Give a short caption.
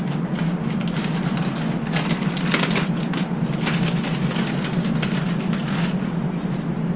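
Clear plastic packaging rustling and crinkling as it is handled.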